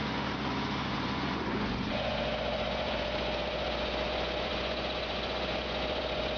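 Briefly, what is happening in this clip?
Rotax 912ULS flat-four aircraft engine running steadily.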